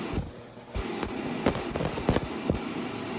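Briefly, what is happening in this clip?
Stain-removal spotting equipment hissing steadily.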